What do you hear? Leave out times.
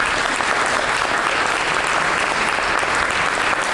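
An audience applauding: dense, steady hand-clapping that breaks out suddenly as a lecture ends.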